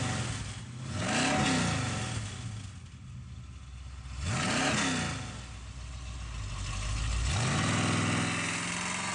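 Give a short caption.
Chevrolet ZZ 502 big-block V8 with a four-barrel carburettor, idling steadily with a deep rumble.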